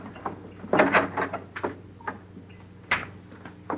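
Light household knocks and clicks: a sharp knock at the start, like a door shutting, then a quick run of clicks about a second in, like footsteps on a kitchen floor, and two single knocks later on.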